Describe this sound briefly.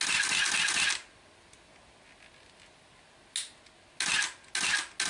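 Nikon F4 film SLR firing its shutter with the built-in motor advancing the film.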